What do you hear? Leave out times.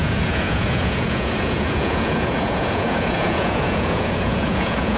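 Freight cars of a Union Pacific mixed freight train rolling past: a steady, loud rumble of steel wheels on the rails.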